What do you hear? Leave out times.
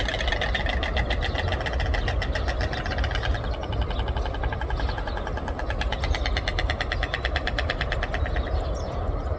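White storks clattering their bills at their nests.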